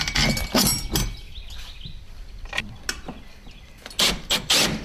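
Irregular knocks and clatter of hand tools and bolt hardware being worked against a plastic kayak hull, with a dense run of knocks near the end.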